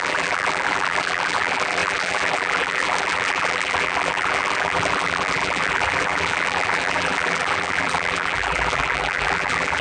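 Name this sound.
applause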